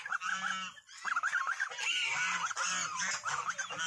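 White domestic goose honking, a run of short calls one after another, with a short pause about a second in.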